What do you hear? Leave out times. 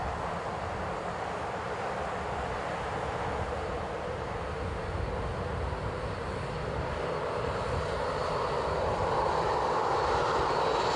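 Jet engine noise of a Boeing 747-400 freighter's four turbofans on final approach.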